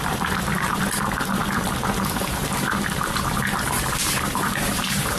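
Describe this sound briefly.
Chicken and potato curry in coconut milk simmering in a wide aluminium wok, bubbling with a steady stream of small pops.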